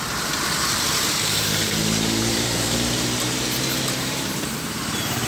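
Mitsubishi L300 van's engine running on the move, heard from inside the cab over road noise; a steady engine hum comes up about a second in and holds.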